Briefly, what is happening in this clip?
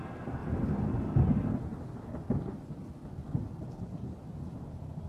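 Thunder rumbling over steady rain.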